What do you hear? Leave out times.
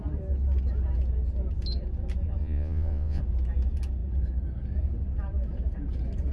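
Volvo B11RT coach's engine, an 11-litre six-cylinder, giving a steady low drone inside the cabin as the coach moves off slowly, with scattered clicks and rattles from the interior.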